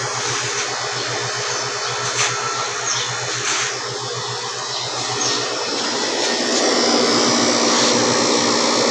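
Mini ice plant's refrigeration unit running with a steady mechanical hum and a pulsing low drone while it is charged with new freon. A few light clicks come in the first half, and the sound grows louder about six and a half seconds in.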